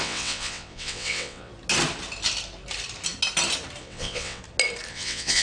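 Steel shaker tin and mixing glass of a Boston shaker clinking and clattering as they are handled and fitted together: a few separate knocks, then a denser continuous rattle in the last second or so as the shaker is worked.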